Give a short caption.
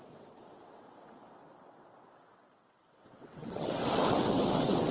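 Sea waves breaking on a pebble shore and against a concrete pier footing.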